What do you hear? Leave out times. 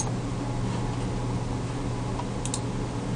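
Computer mouse clicks.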